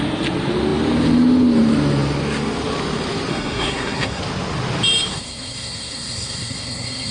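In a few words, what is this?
sports car engine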